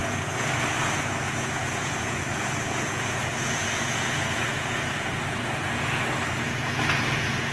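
Steady hiss with a low hum under it from the stove and the thickening milk, cornflour and potato batter cooking in a nonstick pan, with a few faint scrapes of a wooden spatula in the pan near the end.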